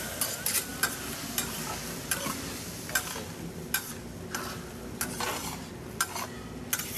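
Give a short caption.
Fried rice sizzling on a hibachi griddle while a metal spatula scrapes and clacks against the hot steel plate: a steady sizzle with frequent sharp taps.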